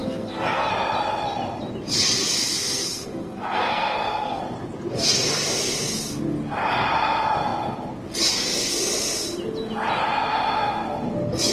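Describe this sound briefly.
A person doing deep, forceful breathing cycles.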